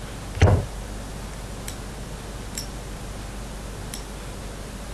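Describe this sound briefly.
Computer mouse clicks, irregular and often in quick pairs.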